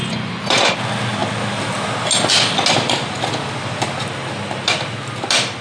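Light metal clinks and taps as a thin metal rod touches the aluminium clutch shoe plate of a Honda Activa's clutch while its pivot pins are oiled. There are about seven separate clicks, a cluster of them a little before the middle, over a steady low hum.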